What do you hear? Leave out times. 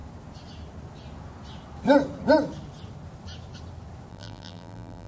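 Great Dane puppy barking.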